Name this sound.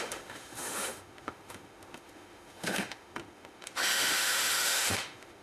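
cordless screwdriver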